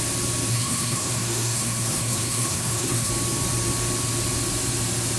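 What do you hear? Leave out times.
Steady hum from a CNC milling machine.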